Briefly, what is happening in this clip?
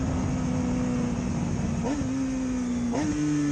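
Motorcycle engine running at a steady speed while riding, its pitch sinking slowly.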